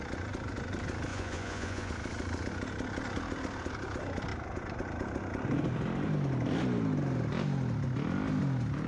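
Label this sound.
motorcycle engine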